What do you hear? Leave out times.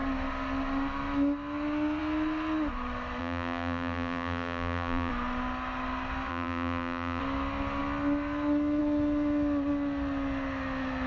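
BMW S1000RR's inline-four engine running hard on track. Its note holds steady.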